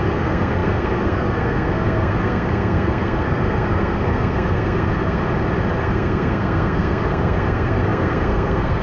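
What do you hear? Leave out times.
Steady engine and road noise inside a truck's cab, heard through a dashboard camera's microphone while cruising at highway speed.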